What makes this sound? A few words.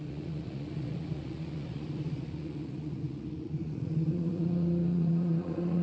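ceiling fan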